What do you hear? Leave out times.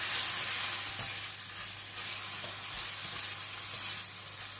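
Marinated chicken pieces sizzling in hot oil in a stainless steel wok, turned and spread with a metal spatula that scrapes lightly against the pan.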